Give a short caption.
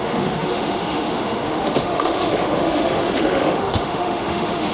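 Street-stall wok stir-frying, likely fried rice noodles: a steady rush of the wok burner and sizzling food, with the metal spatula clacking and scraping against the wok many times.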